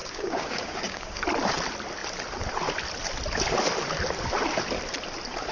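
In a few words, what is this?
paddle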